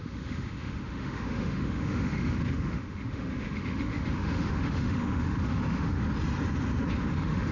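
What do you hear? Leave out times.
A freight train of loaded mineral hopper wagons rolling slowly past, its steel wheels giving a steady low rumble on the rails with a few short knocks.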